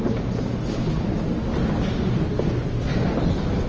Royal Academy of Arts, Burlington House, Piccadilly, Mayfair, London, UK - Charles I: King and Collector Exhibition, Royal Academy of Arts.
Recorded walking through the Royal Academy Charles I: King and Collector exhibition.
Recorded on a Zoom H2n